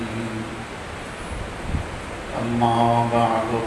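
A man chanting a mournful Muharram recitation (masaib) in long, held notes, with a quieter gap of about two seconds in the middle.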